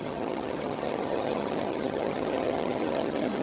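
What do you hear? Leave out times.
Tatra T6B5 tram running between stops, heard from inside the passenger saloon: a steady rumble of wheels on the rails and running gear.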